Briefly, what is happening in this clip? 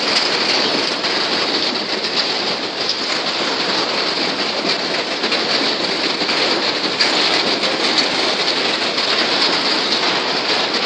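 Empty grain hopper wagons of a metre-gauge freight train rolling past: a steady, dense rush of wheels on rail with fine rattles throughout.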